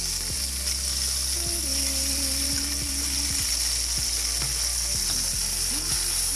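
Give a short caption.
Beef short ribs sizzling as they brown in oil in an aluminium pot, with a few irregular clicks and scrapes of metal tongs against the meat and pan as the pieces are turned.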